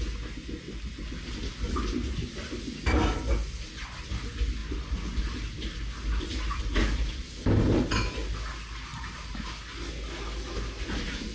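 Household clatter: a few sharp knocks and clinks, the loudest about three and seven and a half seconds in, over a steady hiss.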